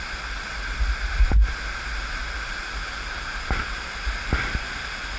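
Water rushing steadily down a dam's stepped concrete spillway. A loud thump about one and a half seconds in, and two lighter knocks later.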